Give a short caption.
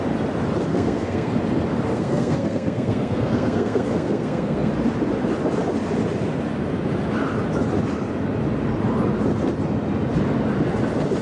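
Double-stack container well cars of a freight train rolling past close by: a loud, steady rumble of steel wheels on rail with clicking as the wheels pass over rail joints.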